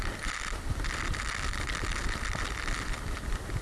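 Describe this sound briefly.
Wind and motion rumbling on the microphone of an action camera worn by a running boxer dog on a wet road.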